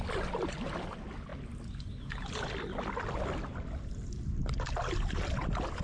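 Stand-up paddleboard paddle dipping and pulling through lake water: three strokes of splashing and dripping, about two to two and a half seconds apart, the last the loudest, over a steady low rumble.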